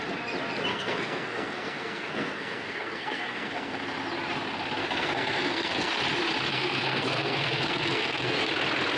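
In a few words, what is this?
tractor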